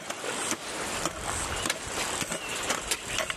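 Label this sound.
clicks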